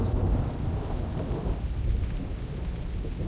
Ambeo binaural, Summer rains and thunderstorm
Summer rains and thunderstorm recorded on an iPhone SE with the Sennehiser Ambeo in-ear binaural microphones. Levels normalized to 0dB.
Ambeo, field-recording, rain, Sennheiser, summer, thunder